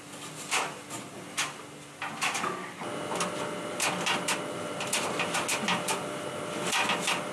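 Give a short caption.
Footsteps on the treads of a steep aluminium stair ladder as a person climbs down it, a string of irregular knocks and clanks.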